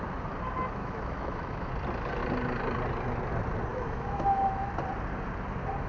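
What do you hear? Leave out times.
Road traffic at a city intersection: a steady rumble of car engines and tyres passing by.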